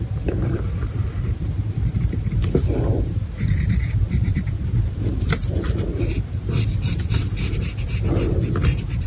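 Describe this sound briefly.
A pencil scratching on fabric as it traces around the edge of a paper pattern piece: a continuous soft scraping in short, uneven strokes.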